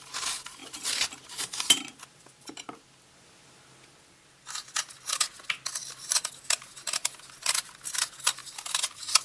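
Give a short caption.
A kitchen knife peeling a quince: a run of short, crisp scraping strokes as the blade cuts through the skin.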